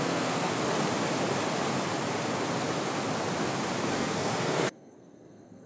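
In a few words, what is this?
river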